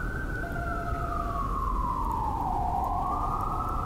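Emergency-vehicle siren wailing faintly, its pitch rising and falling slowly in one long sweep of about four seconds.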